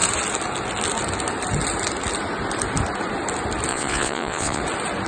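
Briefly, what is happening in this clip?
Plastic packaging rustling and crinkling as hands handle a saree in its plastic wrap, with a few soft low bumps, over a steady noisy hiss.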